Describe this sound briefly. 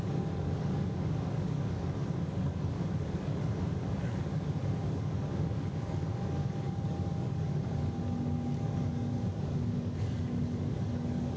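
Cabin noise of an Embraer E190 on its takeoff roll and climb-out: a steady, deep noise from its GE CF34 turbofan engines at takeoff thrust, heard from a window seat beside the wing.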